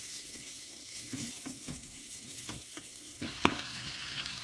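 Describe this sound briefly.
Food sizzling in a hot frying pan while it is stirred, with a few sharp knocks of the utensil against the pan. The sizzle is a steady high hiss that gets louder and softer a few times.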